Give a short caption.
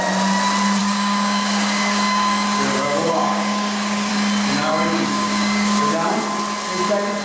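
Electric concrete vibrator (Sure Speed flexible-shaft unit) running with a steady high hum, its vibrating head immersed in fresh concrete to consolidate a test mix.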